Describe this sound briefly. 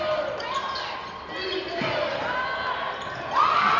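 Basketball game sound on a hardwood court: a ball bouncing amid players' and crowd voices.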